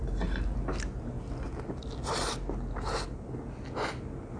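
Close-miked eating of stir-fried instant noodles: steady chewing, with three short slurps of noodles about halfway through and near the end.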